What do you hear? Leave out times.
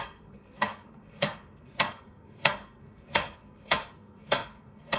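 Knife chopping carrots on a wooden chopping board.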